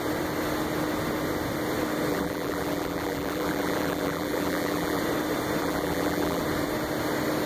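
A 500 hp shunt-field DC motor running steadily under load at about 1150 rpm, drawing some 310 kW: a loud, even machine noise with a steady hum tone.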